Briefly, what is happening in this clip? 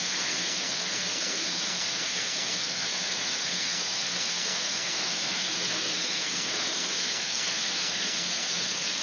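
Shower head spraying water steadily, a continuous hiss of falling spray on tile.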